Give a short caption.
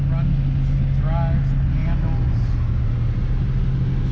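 Inside the cabin of a 1967 Plymouth Fury III on the move.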